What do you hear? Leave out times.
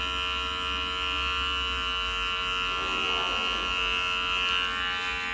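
Cordless electric hair clipper buzzing steadily as it is run over the scalp, shaving the head down to stubble.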